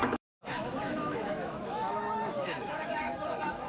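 Several people talking over one another in busy chatter, broken by a brief silent gap about half a second in.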